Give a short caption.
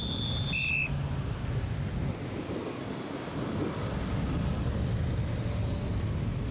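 Road traffic noise of motor vehicles passing, including motorcycles, rumbling and swelling.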